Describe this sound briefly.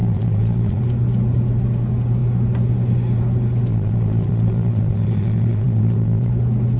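A steady low hum throughout, with light scratchy brush strokes as a glue brush spreads contact cement over a rubber heel top lift.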